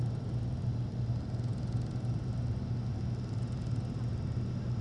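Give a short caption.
Speedboat engine running steadily under way, a continuous low drone that holds the same pitch and level throughout.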